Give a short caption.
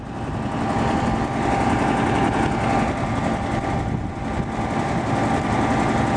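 Massey Ferguson 2775 tractor's Perkins V8 diesel engine running steadily, a constant drone with a held tone over it. Its level dips briefly a few times.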